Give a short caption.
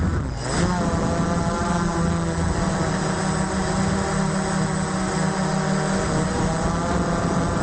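A 3DX8 RC flying wing's motor and propeller, heard from the onboard camera in flight: a steady buzz with a high whine on top, rising and falling in pitch several times.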